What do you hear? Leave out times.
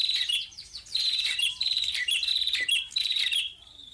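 Tailorbird calls from a loud bird-lure recording.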